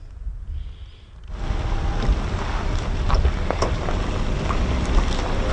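Wind buffeting the microphone: a steady rushing noise with a heavy low rumble. It starts abruptly about one and a half seconds in, after a quieter low rumble, and a few small clicks are scattered through it.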